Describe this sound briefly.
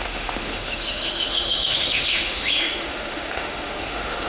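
A songbird singing two quick phrases of rapid, high repeated notes.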